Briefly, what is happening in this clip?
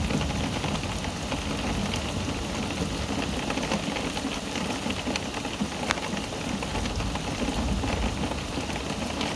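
Steady rain falling during a thunderstorm.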